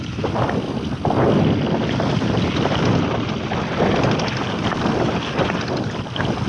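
Scott Genius LT 710 Plus mountain bike riding a dirt trail: tyres on dirt and stones, with irregular rattles and knocks, and wind buffeting the microphone.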